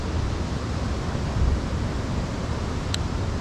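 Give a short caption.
Swim fins kicking behind a float tube, churning the water in quick uneven splashes.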